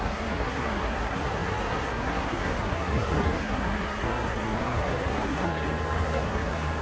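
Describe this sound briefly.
Steady road traffic noise from cars on a busy road: a continuous low rumble and hiss, with no single vehicle standing out.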